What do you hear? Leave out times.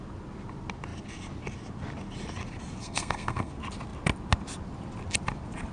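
Handling noise.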